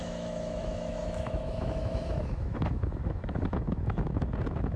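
Car engine and road noise as a car drives down a street, with a steady drone for the first couple of seconds, then rumbling and irregular crackles of wind buffeting the microphone.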